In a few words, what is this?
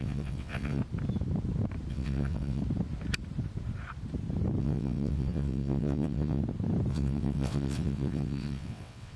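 rustling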